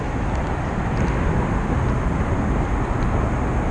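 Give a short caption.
Steady low noise of freeway traffic on the overpasses overhead.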